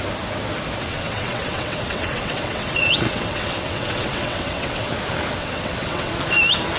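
A bird giving a single short, sharply rising call twice, a few seconds apart, over faint outdoor quiet.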